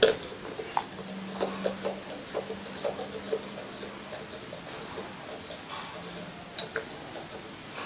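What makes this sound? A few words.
hand tools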